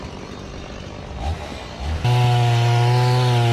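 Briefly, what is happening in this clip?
A dirt bike's engine runs as it is ridden slowly along a rough trail.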